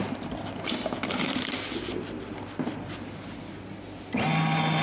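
Schiller ECG machine's built-in chart printer running with a steady hum as it feeds paper, stopping about a third of half a second in. A few light clicks and paper handling follow, then the printer starts again abruptly about four seconds in.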